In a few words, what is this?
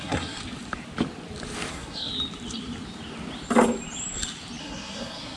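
birds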